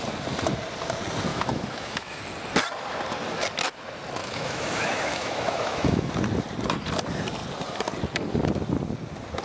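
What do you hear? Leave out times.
Skateboard wheels rolling on concrete, broken by several sharp clacks of the board popping and landing.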